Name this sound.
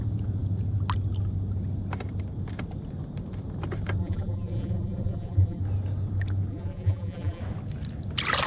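water splash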